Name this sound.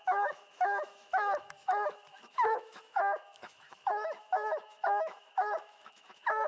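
dog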